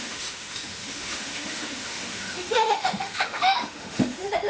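Steady rush of water running from a tap. From about two seconds in, short high-pitched vocal calls rise and fall over it.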